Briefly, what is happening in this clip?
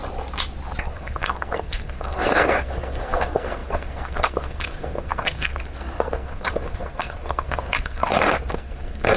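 Close-miked chewing of rice and mutton curry eaten by hand: wet mouth sounds and sharp clicks in an irregular run.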